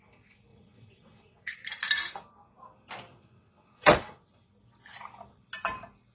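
Glassware clinking and knocking on a perforated stainless steel drip tray: a few scattered short clinks and rattles, with one sharp knock a little past halfway the loudest, and a glass set down near the end.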